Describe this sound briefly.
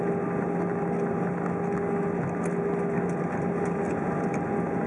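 Cabin noise inside an Airbus A320 rolling out on the runway after landing: a steady rush of engine and airflow noise with a hum and whine from the jet engines.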